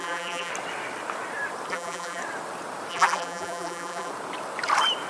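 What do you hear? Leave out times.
Waterfowl calling over a steady wash of water: short calls scattered throughout.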